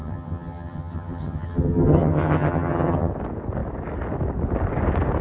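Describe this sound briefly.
Wind buffeting a phone microphone outdoors.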